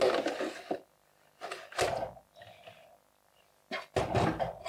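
A 12 V sealed lead-acid battery being slid into a plastic spotlight's battery compartment: the battery case sliding and knocking against the plastic housing in three short bouts, with a sharp click about two seconds in.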